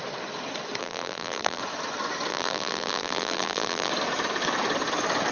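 Gauge 1 live steam model of an NSWGR C32 class 4-6-0 locomotive running on its track, its rapid exhaust beats and wheel noise growing steadily louder as it approaches.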